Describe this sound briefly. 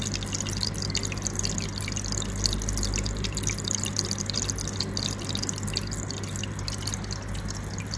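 Small aquarium's water bubbling and trickling over a steady low hum from its aeration or filter.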